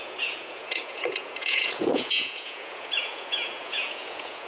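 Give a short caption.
Blue jay and red-winged blackbird pecking and rummaging among sunflower seeds and in-shell peanuts on a wooden feeder board: quick, irregular taps and clicks of beaks, seeds and shells.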